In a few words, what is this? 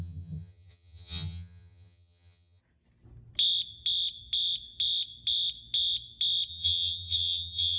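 fire alarm horn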